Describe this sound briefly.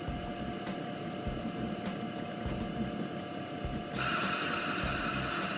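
Stainless-steel Fuji Paudal Marumerizer spheronizer running empty, its motor humming steadily with a held tone as the grooved friction plate spins.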